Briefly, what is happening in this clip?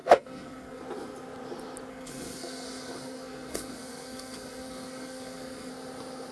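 TIG welding arc on a steel exhaust tailpipe.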